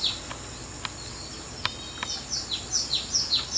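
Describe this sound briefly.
Songbird chirping.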